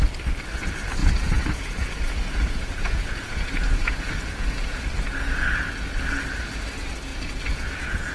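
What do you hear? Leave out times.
Mountain bike riding over a rocky dirt trail: a continuous low rumble of tyres and wind on the microphone.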